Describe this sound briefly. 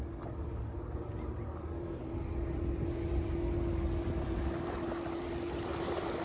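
A small fishing boat's motor running steadily at a constant pitch while under way.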